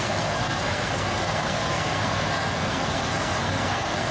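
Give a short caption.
Steady running drone of an idling fire engine, even and unchanging.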